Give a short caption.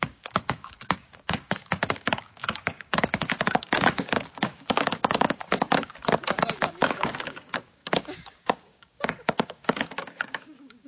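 Dozens of Alka-Seltzer film-canister rockets popping off one after another, as the fizzing tablets build gas pressure in the watery paint until the lids blow.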